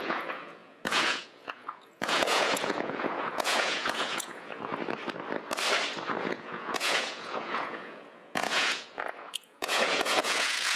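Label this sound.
firework cake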